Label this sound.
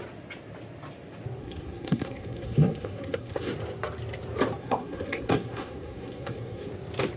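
soil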